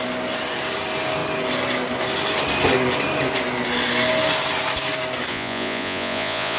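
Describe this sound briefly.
Shark Navigator upright vacuum running over carpet, its motor whine steady while lower tones waver as the head is pushed back and forth. Fine dirt and grit crackle as the brush roll picks them up.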